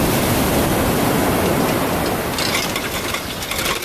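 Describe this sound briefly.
Surf breaking on the beach and washing around the hull of a grounded sailing yacht.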